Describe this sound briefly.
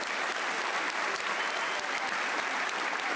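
Large concert-hall audience applauding steadily.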